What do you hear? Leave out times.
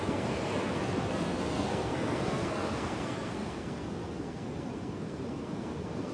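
Storm surf.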